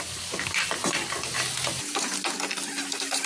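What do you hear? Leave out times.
Metal spatula scraping and clinking against a metal wok as crab pieces in thick sauce are stirred and turned, with the food sizzling in the hot pan.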